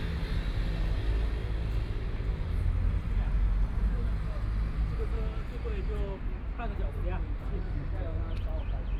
河南中路, Zhabei District - the Street
in the Street, Walking toward the direction of the river bank, traffic sound, Binaural recording, Zoom H6+ Soundman OKM II